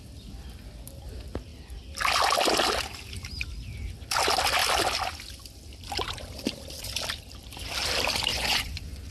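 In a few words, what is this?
water splash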